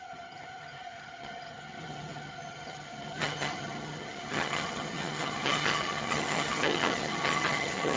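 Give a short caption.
Meitetsu 3300-series and 3150-series electric trainset passing close by. Its wheels give a rapid clickety-clack over the rail joints with bouts of high flange squeal.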